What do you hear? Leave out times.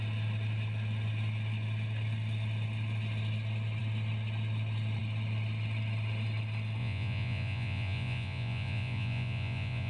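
New Holland 1545 combine harvester running under load while cutting and threshing rice: a loud, steady drone of engine and threshing machinery over a strong, constant low hum.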